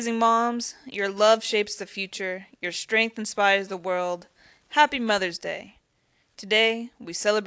Speech > Solo speech
Inspirational Mother's Day Message – Uplifting and Proud
An uplifting and inspirational Mother’s Day voice-over, perfect for motivational videos, celebrations, and heartfelt thank-you messages. "To all the amazing moms — your love shapes the future, your strength inspires the world. Happy Mother’s Day. Today, we celebrate YOU!"